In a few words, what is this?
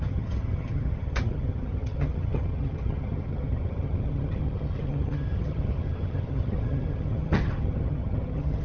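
bus engine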